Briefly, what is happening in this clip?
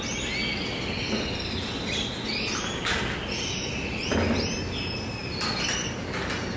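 Many canaries chirping and calling together, short overlapping calls with a few knocks among them.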